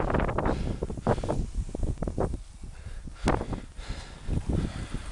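Wind buffeting the microphone of a camera on a moving bicycle, in uneven gusts, with a single sharp click about three and a half seconds in.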